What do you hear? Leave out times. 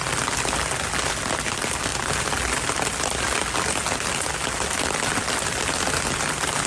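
Rain falling on an umbrella: a steady, dense patter of drops on the fabric.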